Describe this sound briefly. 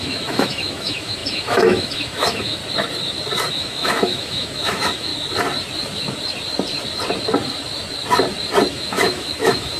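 Irregular metallic clicks and knocks of a socket wrench working a bolt on a small single-cylinder engine's block.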